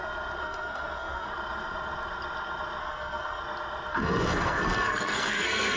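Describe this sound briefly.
Scuba diver breathing underwater through an open-circuit regulator.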